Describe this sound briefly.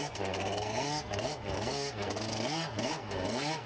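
Dirt bike engine heard close up from an onboard camera.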